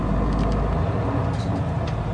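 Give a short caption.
Isuzu Erga city bus's inline-six diesel engine pulling away from a stop, heard from inside the cabin.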